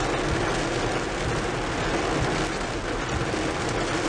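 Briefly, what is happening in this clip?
Heavy rain drumming steadily on a moving car's roof and windshield, heard from inside the cabin.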